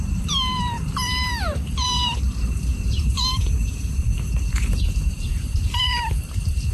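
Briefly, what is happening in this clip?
Kittens mewing: about eight short, high mews, each falling in pitch, some close together in pairs.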